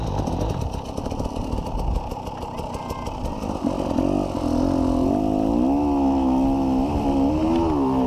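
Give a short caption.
Enduro dirt bike engines revving hard in repeated surges, the pitch climbing and dropping again and again as the bikes work up a steep hill, with a couple of brief lulls.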